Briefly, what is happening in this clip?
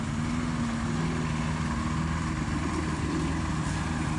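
Steady low engine or motor hum, running without a break and with a slight wavering in pitch.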